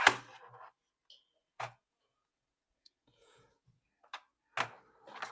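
About five sharp clicks and light knocks, the loudest about half a second in, from the parts of a desk lamp's arm being handled and fitted together, with quiet gaps between them.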